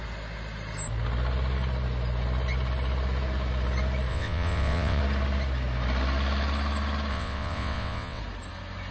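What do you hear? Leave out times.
Heavy diesel engine of a bulldozer working, a steady low drone.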